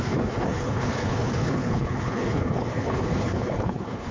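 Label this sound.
ship wind noise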